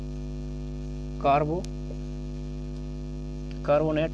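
Steady electrical mains hum, a loud, even buzz made of a stack of steady tones, running under the recording. Two short vocal sounds break through it, about a second and a half and four seconds in.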